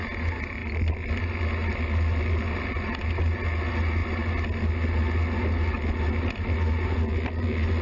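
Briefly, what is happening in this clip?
Steady loud rumble of a mountain bike descending dirt singletrack, picked up by a camera mounted on the bike: trail and tyre rattle mixed with wind on the microphone, strongest as a deep low rumble.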